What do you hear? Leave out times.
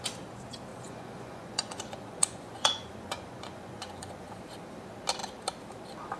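Small hard objects and hand tools clicking and knocking on a workbench as they are handled and set down, irregularly.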